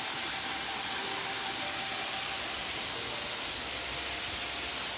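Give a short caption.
Tall mountain waterfall falling over rock slabs, heard up close: a steady, even rush of water.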